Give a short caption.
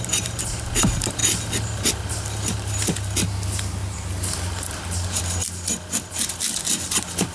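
Steel axe head, held in the hand without a handle, chopping and shaving down a split length of wood. It makes a run of short, sharp cutting strikes at an uneven pace, with bursts of quicker strokes.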